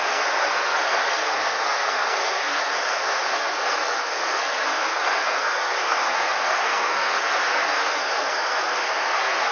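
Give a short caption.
Steady rush of a shallow mountain stream running fast over rocks and boulders in white-water riffles.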